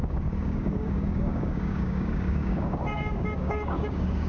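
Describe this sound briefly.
Motorcycle engine running steadily in city traffic, with wind on the microphone.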